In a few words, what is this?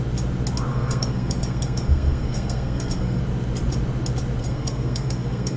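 computer mouse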